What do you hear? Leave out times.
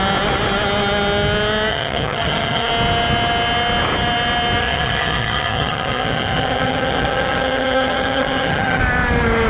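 IAME X30 125cc two-stroke kart engine at racing speed, heard onboard.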